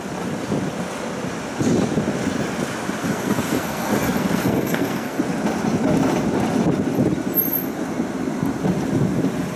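Tram running along its track, a steady rumble of wheels on rails and running gear, heard from inside the car.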